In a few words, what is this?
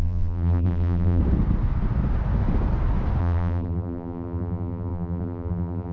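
wind, camper van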